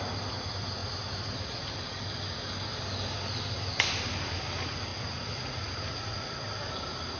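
Steady high-pitched insect chorus in outdoor ambience, with a single sharp click about halfway through.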